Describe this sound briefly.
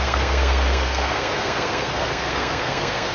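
Steady hiss of water, like rain or a stream, even across the range.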